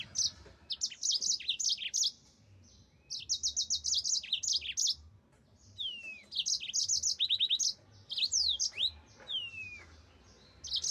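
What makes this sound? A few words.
canary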